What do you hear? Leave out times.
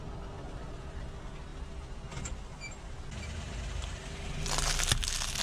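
Car idling with a steady low engine rumble.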